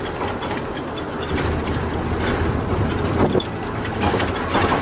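Cab noise of a motorhome driving on the road: engine and tyre noise with frequent rattles and knocks from the body and fittings.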